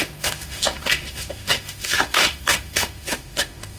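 A deck of tarot cards being shuffled by hand: a string of irregular, quick soft card flicks, loudest a little past two seconds in.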